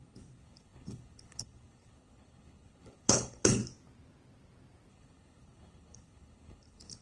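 Small clicks and handling taps of AA NiMH battery cells being pulled from and fitted onto the razor's battery board by hand; two sharper clicks close together about three and a half seconds in, with fainter ticks before and near the end.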